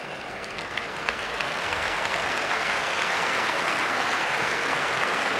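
A large seated audience applauding, the clapping swelling from about half a second in and then holding steady.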